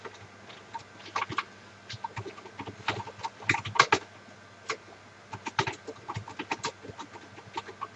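Typing on a computer keyboard: faint, irregular keystroke clicks in quick runs with short pauses between them.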